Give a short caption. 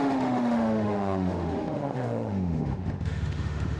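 BMW G80 M3's twin-turbo inline-six revved at a standstill through a titanium valved aftermarket exhaust. There are about five sharp blips that rise and fall back to idle; the early ones have the exhaust valves closed and the later, louder ones have them open, including two close together.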